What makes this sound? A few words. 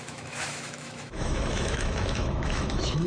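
plastic packaging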